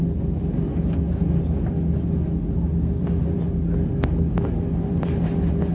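Inside the cabin of an Airbus A320 rolling on the ground: a steady engine rumble with a low hum. Short sharp knocks come more often from about three and a half seconds in, as the wheels run over pavement joints.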